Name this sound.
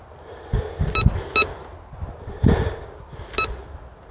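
metal detector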